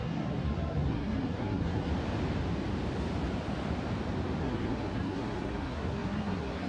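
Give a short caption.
Ocean surf: a steady rush of waves, with a louder hissing surge each time a wave breaks, four or so times.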